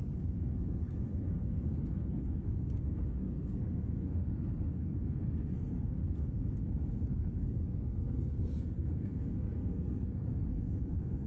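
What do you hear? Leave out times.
Cabin noise of an Airbus A320-family jet on final approach with flaps extended: a steady, loud low rumble of airflow and engines.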